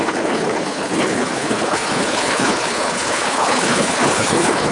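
Gusty wind blowing across the camera microphone, a loud, uneven rumble of wind noise.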